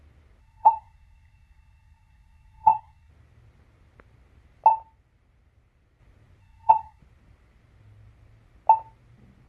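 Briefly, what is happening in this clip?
Polara XAV2E-LED accessible pedestrian push button station sounding its locator tone.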